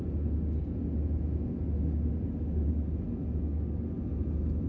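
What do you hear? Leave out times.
Steady, low cabin drone of a jet airliner in flight: engines and airflow heard from inside the passenger cabin.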